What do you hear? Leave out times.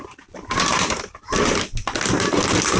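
Thin polythene plastic bag crinkling and rustling in irregular bursts as it is pulled and lifted off a printer.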